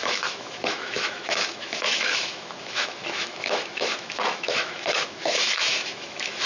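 Metal spoon stirring cottage-cheese dough in a plastic bowl: irregular scrapes and clicks of the spoon against the bowl, a few a second.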